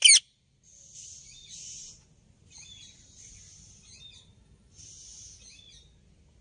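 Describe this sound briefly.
Indian ringneck parakeets calling.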